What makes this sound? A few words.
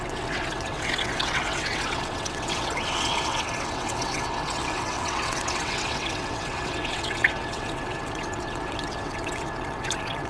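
water pouring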